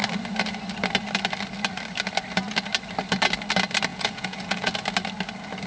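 Rain falling on umbrellas close by: dense, irregular sharp taps of drops on the fabric, over a steady low hum.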